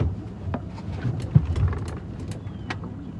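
Boat motor running low and steady, with scattered sharp knocks and clicks of gear handled on the deck.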